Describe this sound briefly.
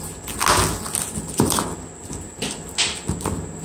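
Clear plastic wrapping crinkling and rustling in irregular snatches as it is handled and pulled off a cardboard product box.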